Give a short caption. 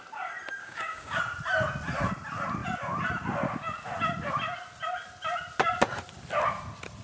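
A pack of beagles baying in full cry on a running swamp rabbit.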